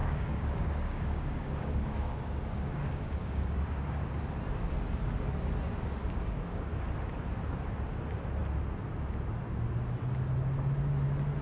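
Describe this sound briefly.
City street traffic: cars and other vehicles running and passing, with steady engine and tyre noise.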